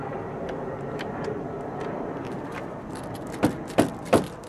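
Three quick knocks of a lead-shot-filled rubber mallet striking a wooden hull plank to drive it into place, about a third of a second apart near the end, over steady background noise.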